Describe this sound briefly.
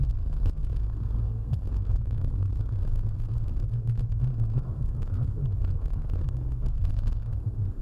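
Car driving at low speed, heard inside the cabin through a dashcam microphone: a steady low engine and road rumble.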